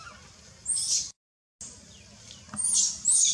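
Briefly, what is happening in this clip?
Baby macaque screaming in distress at its mother's bites.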